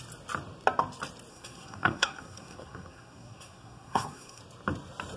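Wooden spoon knocking and scraping against a metal pressure cooker pot while stirring raw cubes of seasoned pork fat: a handful of scattered short knocks.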